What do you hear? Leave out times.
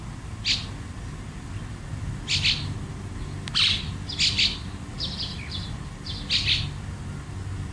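Common mynas calling.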